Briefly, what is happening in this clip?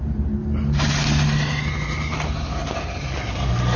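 Canister firework shell.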